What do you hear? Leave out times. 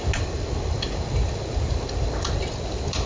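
Wood fire in a wood-burning stove crackling: a few sharp separate pops.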